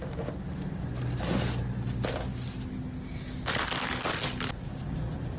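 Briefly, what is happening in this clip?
Plastic crinkling and rustling as dolls are handled.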